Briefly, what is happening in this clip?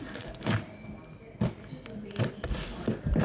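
Soft butter slime, made with a lot of Daiso clay and dotted with foam beads, being pressed, pulled apart and rolled by hand on a table.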